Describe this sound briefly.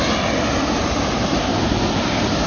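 Waterfall rushing steadily, an even noise spread across low and high pitches with no let-up.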